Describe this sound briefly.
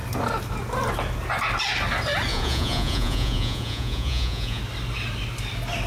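A flock of green parakeets calling: a run of short chirps and squawks.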